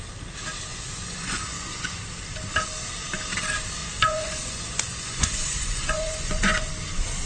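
Onions frying in oil sizzle steadily in a clay handi while a metal spatula stirs them, with scattered scrapes and clicks against the pot.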